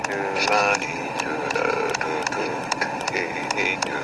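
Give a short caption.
Playback of an earlier recording through a small handheld device's speaker: a quick, regular run of taps with a voice sounding along over them.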